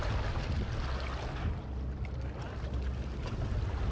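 Wind buffeting an action camera's microphone: a steady low rumble, with a brief burst of higher rushing noise at the start.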